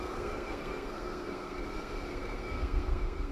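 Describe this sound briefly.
Diesel engines of road rollers running as a pneumatic-tyre roller and a steel-drum roller work over fresh asphalt, with a low rumble.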